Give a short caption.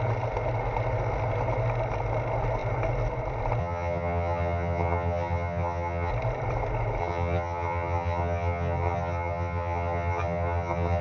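Steady wind rumble and road noise picked up by a handlebar-mounted GoPro Hero 4 on a moving bicycle.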